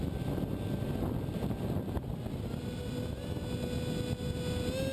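Multiplex EasyStar RC plane in flight: its electric motor and pusher propeller whine steadily under a rush of wind on the onboard GoPro's microphone. The whine steps up in pitch about four and a half seconds in.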